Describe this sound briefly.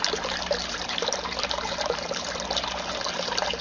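Cleaning solution pouring out of a clear hose into a tray of foamy water, splashing and trickling steadily as it is pumped back through a plate chiller.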